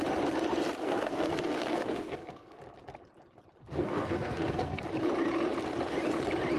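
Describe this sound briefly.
Radio-controlled car driving over gravel, heard from a camera riding on the car.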